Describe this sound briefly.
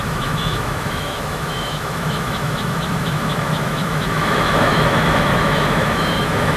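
Paragliding variometer beeping in rapid short pulses.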